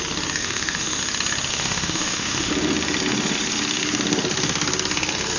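Cordless drill spinning a sanding drum inside a round hole in a wooden box, sanding the edge of the hole to enlarge it for a dust-extraction hose. A steady whine with the rasp of sandpaper on wood, stopping abruptly near the end.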